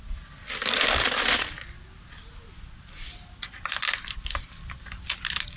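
Plastic bottle crinkling and crackling as a macaque squeezes and bites it: a rustling crunch about a second in, then bursts of sharp crackles in the second half.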